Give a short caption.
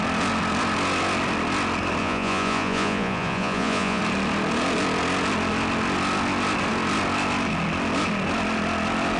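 Dirt bike engine running loud under the rider, its pitch rising and falling with the throttle over rough trail, with a constant rushing noise over it.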